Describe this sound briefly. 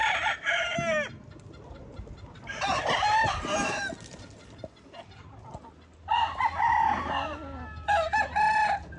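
Gamecock roosters crowing in about five bouts, several birds overlapping and answering one another.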